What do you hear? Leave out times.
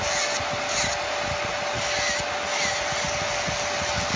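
Ravair 3-speed nail dust extractor's fan running loud and steady on its highest speed, a rushing noise with a steady hum.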